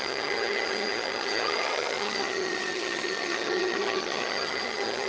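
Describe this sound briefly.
Oreck XL2 upright vacuum cleaner running steadily, its motor whine rising and dipping slightly in pitch as it is pushed across wood floor and rugs.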